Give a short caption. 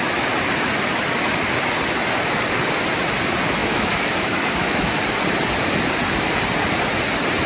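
Mountain creek rushing over rocks and small rapids: a steady, even rush of water with no breaks.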